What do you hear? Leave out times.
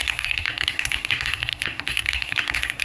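Continuous typing on a Cub65 65% mechanical keyboard with a polycarbonate flex-cut plate, lubed Ceptify Polar Panda tactile switches (Krytox 205g0) and GMK keycaps: a steady stream of key clacks that starts abruptly.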